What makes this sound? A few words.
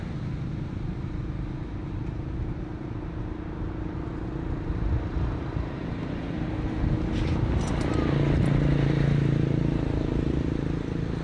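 engine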